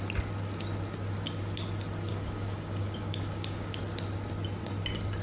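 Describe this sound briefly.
Thick sweet chili sauce pouring from a bottle into a glass bowl: faint scattered wet drips and ticks over a steady low hum.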